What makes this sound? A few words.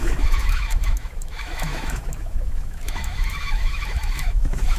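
fishing reel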